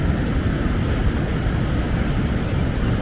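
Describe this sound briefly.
Steady wind buffeting the microphone over the continuous wash of surf, heavy in the deep range.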